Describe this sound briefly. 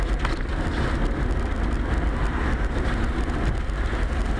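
Steady loud rumble and rush of road and wind noise inside a Quest velomobile's shell, riding fast on a wet road in the rain.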